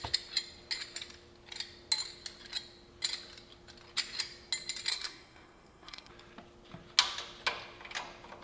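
Steel box wrenches clicking and clinking on a tight 14 mm strut top-mount nut as it is worked loose, in irregular sharp metallic clicks.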